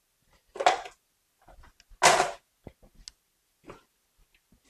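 Two short rustling noises about a second apart, followed by a few faint light clicks: hands handling food and dishes at a kitchen counter.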